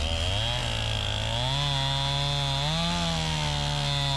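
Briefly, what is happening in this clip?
An engine idles steadily.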